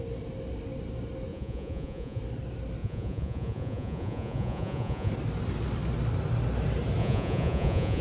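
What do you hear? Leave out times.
Mark VII soft-touch in-bay car wash machinery working around the car, heard from inside the car.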